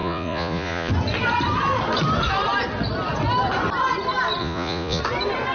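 A basketball bounced repeatedly on a hardwood gym floor, a run of dull thumps roughly half a second apart, under spectators' voices echoing in the hall.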